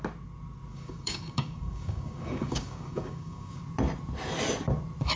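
Hands dredging pieces of canned mackerel in flour in a plastic bowl: scattered knocks and clicks of the bowl and fingers against the wooden table, with a stretch of rubbing about four seconds in.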